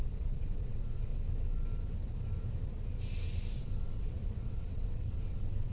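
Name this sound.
vehicle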